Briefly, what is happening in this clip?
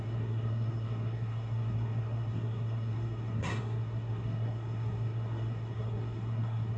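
A steady low hum throughout.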